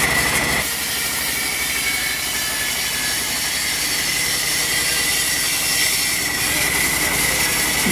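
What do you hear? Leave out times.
Sawmill band saw running and cutting lengthwise through a log: a steady, loud mechanical noise with a high sustained whine.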